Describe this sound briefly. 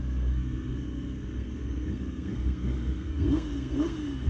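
Sport motorcycle engines idling with a low rumble.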